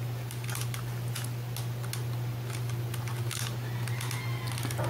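Stickerless 4x4 Rubik's cube being twisted by hand: faint, irregular plastic clicks as its layers turn, over a steady low hum.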